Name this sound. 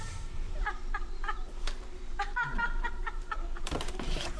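animal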